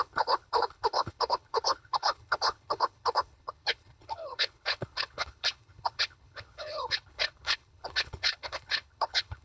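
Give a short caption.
Chukar partridge calling.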